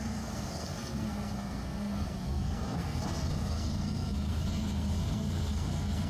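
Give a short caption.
Caterpillar 320C excavator's diesel engine running steadily as it digs, with a few sharp knocks of rock and soil.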